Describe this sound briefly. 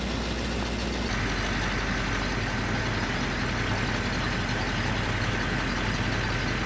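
Utility bucket truck's engine running as the truck drives slowly, in several spliced clips that change abruptly.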